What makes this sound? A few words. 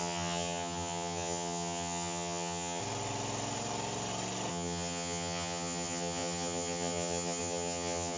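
racing engine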